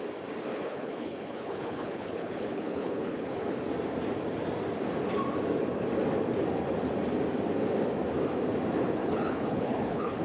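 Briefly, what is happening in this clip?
Tank cars of a freight oil train rolling past: steel wheels rumbling on the rails with a clickety-clack of wheelsets over the rail joints.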